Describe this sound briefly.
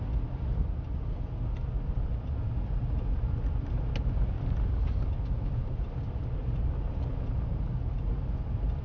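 Steady low rumble of a vehicle driving at moderate speed, tyre and engine noise heard from inside the cab, with a few faint ticks now and then.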